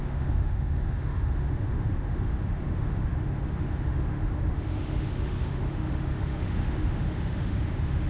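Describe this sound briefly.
A vehicle driving steadily: constant engine hum and road rumble with wind noise on the microphone.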